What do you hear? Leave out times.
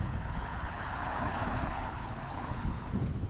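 Double-deck bus driving past close by.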